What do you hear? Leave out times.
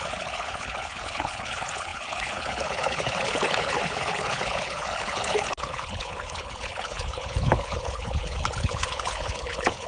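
Shallow muddy water running and trickling steadily through a narrow channel, with a few short knocks or splashes here and there.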